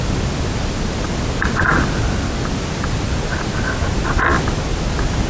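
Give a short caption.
Short scraping rustles of a gloved hand sliding a prusik hitch up a climbing rope. The rustles come in brief bursts.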